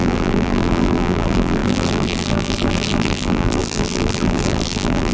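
Wire balloon whisk beating thin rice batter in a stainless steel pan: a quick scraping swish repeated about four to five times a second, starting about two seconds in, over a steady low hum.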